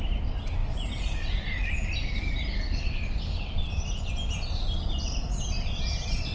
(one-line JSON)
{"date": "2021-06-04 21:01:00", "description": "21:01 Berlin, Königsheide, Teich - pond ambience", "latitude": "52.45", "longitude": "13.49", "altitude": "38", "timezone": "Europe/Berlin"}